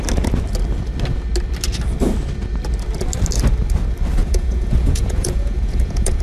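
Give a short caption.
Irregular light clicks and taps of hands pressing on a Lenovo laptop's keys and handling its plastic case.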